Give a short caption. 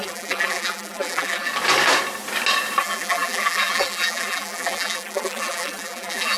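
Pine nuts toasting in a stainless steel skillet, stirred by hand and shaken, rattling and scraping against the metal.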